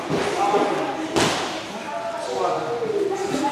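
Voices in a large, echoing hall, with one sharp impact about a second in.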